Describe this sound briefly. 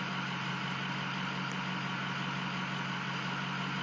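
Diesel V8 engine idling steadily at operating temperature during an injector balance test.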